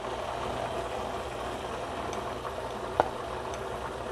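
Water with a little cooking oil boiling in a frying pan around chive dumplings, a steady bubbling hiss, with one short click a little after three seconds in.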